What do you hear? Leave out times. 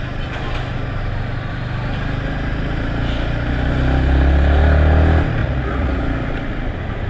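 Yamaha MT-15 V2's 155 cc single-cylinder engine running steadily as the motorcycle rides along.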